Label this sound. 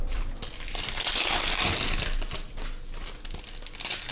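card pack wrapper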